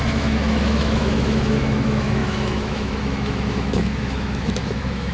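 A machine running with a steady low hum that cuts off abruptly near the end, with one short knock about three and a half seconds in.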